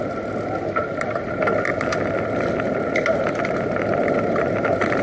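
Riding noise picked up by a camera mounted on a bicycle: a steady rush of wind and tyres on the road with a faint steady whine, and scattered sharp clicks and rattles from bumps, starting about half a second in.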